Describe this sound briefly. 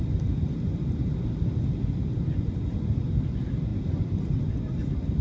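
Steady low rumble inside the cabin of a Boeing 737-800 on approach, with flaps extended: the sound of its CFM56 engines and the airflow over the airframe heard from a window seat.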